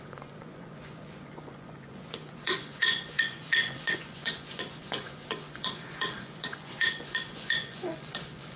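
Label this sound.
fork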